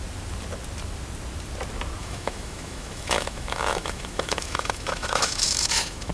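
Thin plastic mixing cups and nitrile-gloved hands crinkling and scraping while epoxy resin is poured, over a low steady hum. There are scattered small ticks, and a cluster of louder crinkles comes about three to six seconds in.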